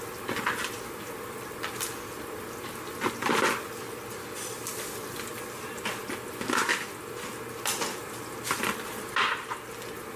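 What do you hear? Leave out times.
Crab legs and a lobster tail knocking against the rim and sides of a large metal stockpot as they are put into the broth.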